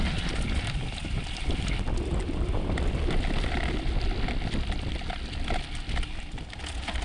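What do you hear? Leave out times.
Mountain bikes riding over a rough dirt trail strewn with leaves and stones: a dense crackle of tyre and stone noise with small rattling clicks, over a steady low rumble of wind buffeting the microphone.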